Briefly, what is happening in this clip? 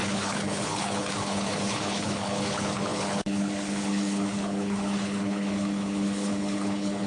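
Electric arc furnace arcing on UHP graphite electrodes.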